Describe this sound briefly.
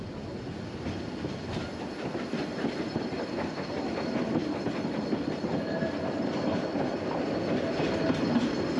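Isle of Man Steam Railway train pulling away from a station, heard from an open carriage window: the rumble and clatter of the carriages on the track grow steadily louder as it gathers speed.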